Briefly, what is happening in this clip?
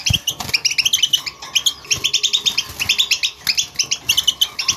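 European goldfinch twittering.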